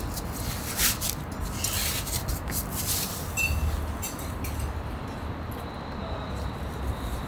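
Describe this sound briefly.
Clear plastic zip-lock bag crinkling as it is handled, in short irregular crackles, over a steady low background rumble.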